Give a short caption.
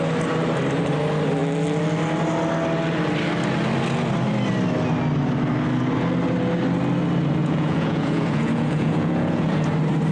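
Several endurance race cars running at speed past the trackside, their engine notes overlapping and sliding up and down in pitch as they pass one after another.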